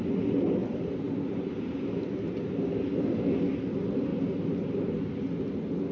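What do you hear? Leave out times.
Wind rumbling on the microphone.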